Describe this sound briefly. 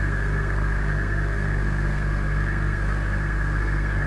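Steady electrical hum with several fixed tones and a thin hiss, unchanging, with no other sound.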